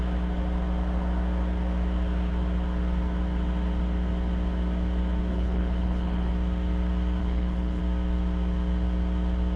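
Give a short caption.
Steady electrical mains hum and hiss on a nest camera's live-stream audio: a low drone with a stack of steady tones above it, unchanging throughout.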